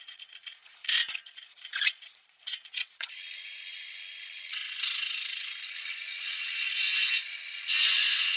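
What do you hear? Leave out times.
Metal clicks and knocks of a chuck key tightening a part in a bench lathe's three-jaw chuck.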